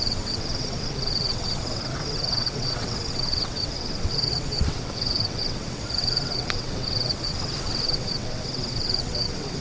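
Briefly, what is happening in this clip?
Night insects chirping in a steady, fast pulsing rhythm, with a few scattered knocks and clicks from someone moving about.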